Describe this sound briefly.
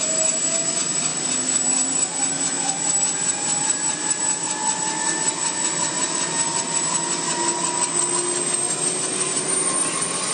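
Kaman K-MAX helicopter's turboshaft engine spooling up on the ground as its intermeshing rotors run up to speed.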